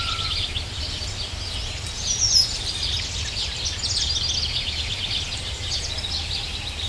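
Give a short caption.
Birds calling.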